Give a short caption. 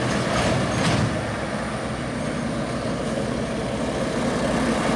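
Intercity coach and heavy dump trucks driving past close by on a highway: engines running and tyre noise, swelling as they come near.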